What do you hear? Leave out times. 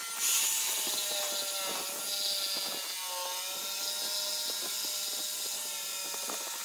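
Corded jigsaw cutting a curve through a thick wooden tabletop: a steady motor whine with the blade rasping through the wood.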